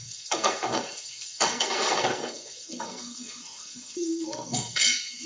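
Food sizzling on the top plate of a tabletop raclette grill, with several short clinks of utensils against plates and the grill, the loudest near the end.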